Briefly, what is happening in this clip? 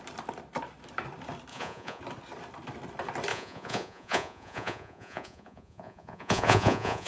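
Bakugan toy packaging being handled and opened by hand.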